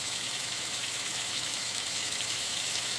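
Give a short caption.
Pieces of nilgai backstrap frying in a cast-iron skillet over a gas flame, a steady sizzle.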